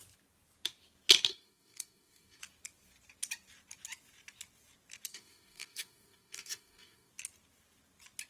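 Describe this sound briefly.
Handling noise: scattered sharp clicks and short light scrapes as a DDR2 RAM module, its plastic clamshell tray and a steel vernier caliper are handled and the caliper jaws are slid and closed on the module.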